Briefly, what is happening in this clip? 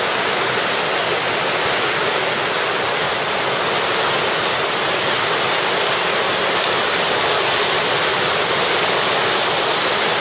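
Whitewater rapids of a slalom course rushing steadily, an unbroken hiss of churning water.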